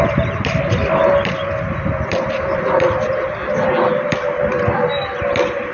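Jet airliner passing high overhead: its engines give a steady distant drone with a tone that slowly falls. About eight sharp knocks at uneven intervals stand out above it.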